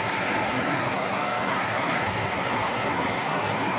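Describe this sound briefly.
Steady whine of radio-controlled model trucks' electric motors and gear drives over a constant din, with a few faint clicks.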